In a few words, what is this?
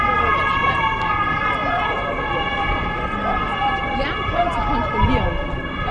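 drone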